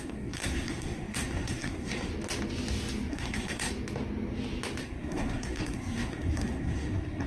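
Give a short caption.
Poblano peppers roasting directly over a gas burner flame, their skins crackling with irregular sharp pops as they blister and char, over a steady low hum.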